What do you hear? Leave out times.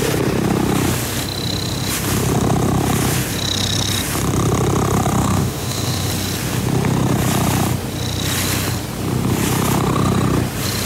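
Domestic cat purring softly, the purr swelling and fading with each breath in slow, regular pulses.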